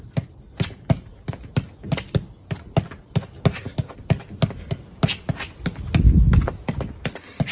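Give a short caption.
Football keepy-ups.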